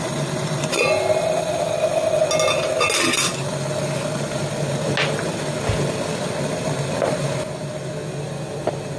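Stainless steel camping kettle heating on a gas camping stove close to the boil: a steady low rush from the burner and water, with sharp metallic clinks from the kettle and its lid. The loudest is a quick pair about three seconds in, with single ticks every couple of seconds after.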